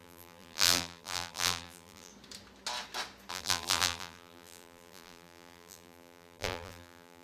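Cordless drill driving the screw of a hose clamp on a faucet adapter in several short bursts, then a single sharp knock about six and a half seconds in.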